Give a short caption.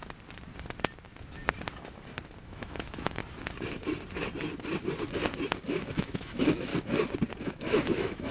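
Wood campfire burning with frequent sharp crackles and pops, over a rushing noise from the flames that swells and fades.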